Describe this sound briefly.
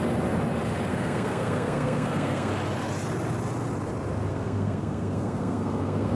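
Heavy trucks' diesel engines working up a hill grade.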